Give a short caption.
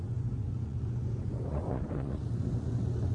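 Airboat engine and caged propeller running, a loud steady drone.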